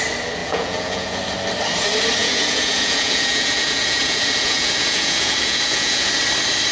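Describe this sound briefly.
Hand deburring tool scraping the machined edges of a steel hydraulic cylinder head in short, irregular strokes.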